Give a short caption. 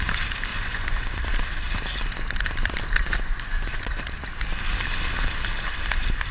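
Gliding fast down a groomed, packed-snow slope: a steady scraping hiss from the edges on the snow, full of small crackles, with wind buffeting the microphone.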